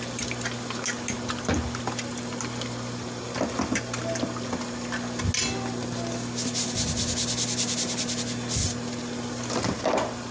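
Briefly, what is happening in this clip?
Eggs being cracked and beaten with a metal fork on a ceramic plate: scattered taps and clicks of shell and fork against the plate.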